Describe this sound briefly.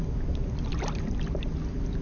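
Light splashes and drips of water around a redfish held in the water beside a kayak for release.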